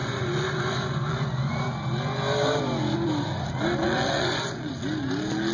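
Mega truck's engine revving hard as it races over the dirt course, its pitch rising and falling again and again as the throttle is worked, over a steady low hum.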